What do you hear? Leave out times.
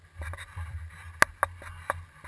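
Handling noise picked up by a camera mounted on a paintball bow: irregular knocks, clicks and rubbing as the bow is held and moved, over a steady low hum.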